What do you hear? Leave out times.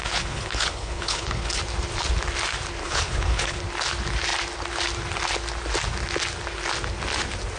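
Footsteps of a person walking at a steady pace on a woodland dirt path, heard through a handheld phone's microphone.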